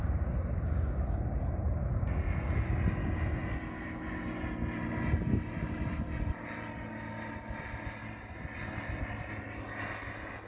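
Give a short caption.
Jet engines of a Boeing 737-400 rumbling as it climbs away after takeoff.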